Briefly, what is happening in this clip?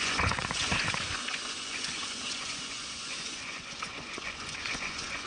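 Trek mountain bike riding over a dirt singletrack.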